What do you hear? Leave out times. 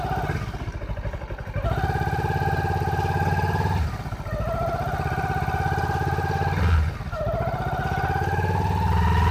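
Motorcycle engine running under way.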